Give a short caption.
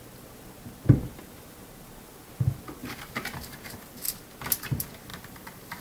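Kittens playing on a cat play tree.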